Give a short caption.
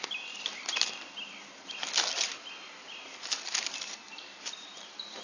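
Bible pages being leafed through: irregular papery rustles and flicks, with thin high chirping tones behind them.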